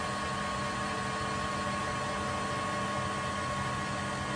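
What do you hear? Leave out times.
Metal lathe running steadily while taking a facing cut across a large metal plate with a carbide insert tool: a steady machine hum with several held tones.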